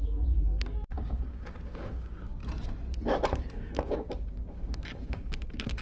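Low, quiet background: a steady low hum with scattered light clicks and rustles, with no shot.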